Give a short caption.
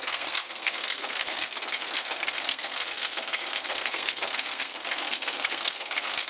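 Monotype composition caster running and casting type: a loud, continuous, dense mechanical clatter of many fine clicks.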